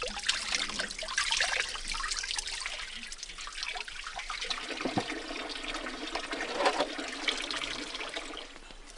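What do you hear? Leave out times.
Water gushing from a hose onto a raw beef bone as it is rinsed by hand, splashing into a metal basin.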